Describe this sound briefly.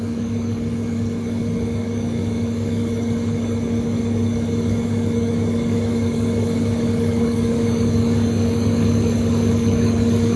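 Hinode flat-bed grain dryer running just after ignition: its burner and blower fan make a steady hum with a strong low tone under a rushing roar.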